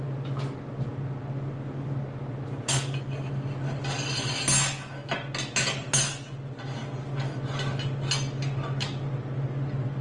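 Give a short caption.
Stainless steel tubes and a locking clamp clinking and clanking against a steel welding table as a frame is set up, in scattered bursts over a steady low hum.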